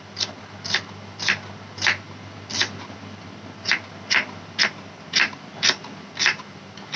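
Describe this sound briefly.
Kitchen knife slicing shallots on a wooden cutting board.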